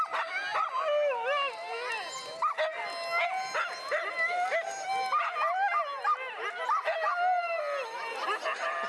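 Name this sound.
dog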